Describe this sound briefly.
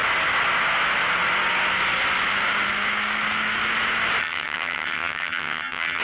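VW Golf Mk1 race car's four-cylinder engine at race pace, heard from inside the stripped cabin, its note climbing and falling back several times under a loud steady rush of wind and road noise.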